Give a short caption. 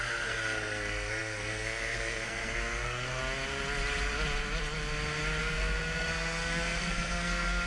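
Racing kart engine heard from an onboard camera, revving high.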